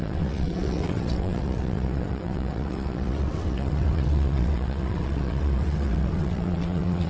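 Bus engine running, a steady low rumble with a constant hum, heard from inside the bus cabin.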